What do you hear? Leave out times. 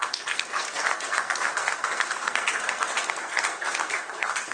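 Audience applauding: a few scattered claps.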